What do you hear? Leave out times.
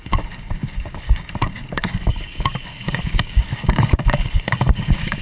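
Mountain bike ridden fast over a bumpy dirt trail: a constant, irregular clatter of knocks and rattles from the bike over the trail surface, with rolling tyre noise underneath.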